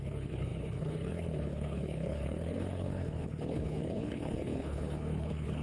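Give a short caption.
Dirt bike engine running as it is ridden along a trail, heard from on the bike.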